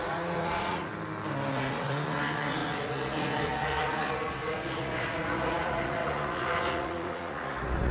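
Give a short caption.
Several track-day race cars' engines heard across the circuit, overlapping notes rising and falling as they accelerate and shift.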